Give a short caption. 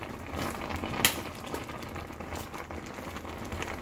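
Pot of sinigang soup bubbling at a steady boil, with a few sharp clicks scattered through.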